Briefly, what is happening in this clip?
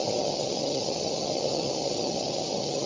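Steady hiss-like test noise played through a loudspeaker with a JBL ring-radiator tweeter.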